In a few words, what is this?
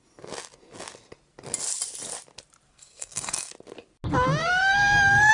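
toddler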